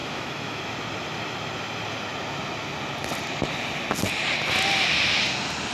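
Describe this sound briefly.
A motor vehicle passes on the road.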